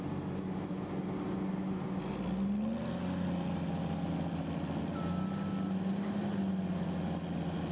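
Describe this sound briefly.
Heavy diesel engine of a Caterpillar D6R crawler bulldozer stuck in mud, revving up and down as it works to climb out. A reverse back-up alarm beeps in a few short spells.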